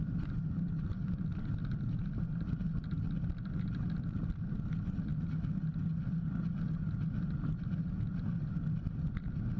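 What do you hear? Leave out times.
Steady rumble and rushing wind noise from a mountain bike rolling along a dirt trail, picked up by a camera mounted low beside the front tyre.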